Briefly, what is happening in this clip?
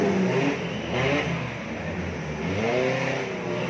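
A 4x4 off-road vehicle's engine revving up and falling back in several surges as it crawls through a shallow muddy stream.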